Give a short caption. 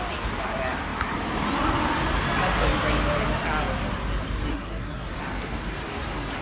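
Outdoor city ambience: indistinct voices of people close by, over a steady low rumble.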